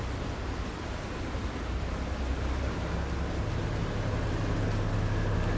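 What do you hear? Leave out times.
Steady rush of water pouring through a sluice gate.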